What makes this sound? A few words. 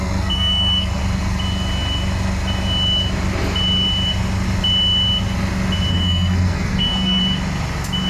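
boom lift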